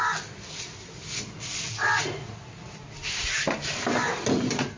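An animal calling twice in short calls about two seconds apart, over a steady low hum. A cluster of sharp knocks and clatter about three and a half seconds in, the loudest part.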